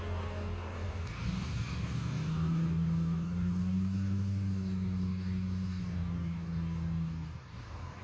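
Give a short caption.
Pickup truck engines running as the trucks plow snow.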